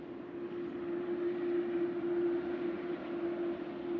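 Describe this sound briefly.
Boeing 787-8 Dreamliner's GEnx-1B turbofan engines running as the airliner rolls along the runway after landing.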